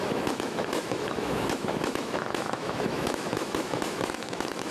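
Fireworks display: aerial shells bursting in a rapid, irregular string of sharp bangs and cracks over a continuous rumble.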